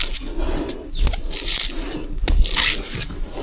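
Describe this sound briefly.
Dry bamboo stems, leaves and shoot husks crackling, snapping and tearing as young ruak bamboo shoots are broken off and handled, with many sharp snaps and rustling.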